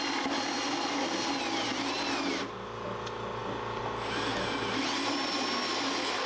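Electric drill boring a hole for a brake-line bulkhead fitting, its motor whine rising and falling with the trigger. It eases off about two and a half seconds in, speeds up again, and cuts off near the end.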